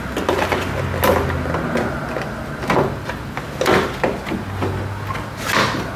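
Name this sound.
headlight assembly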